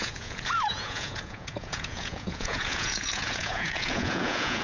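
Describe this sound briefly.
Labrador retrievers splashing into a pond and swimming hard, the water churning.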